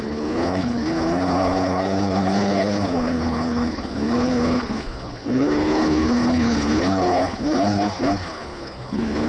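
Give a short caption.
Dirt bike engine revving up and down without a break as it is ridden under load up a steep dirt trail.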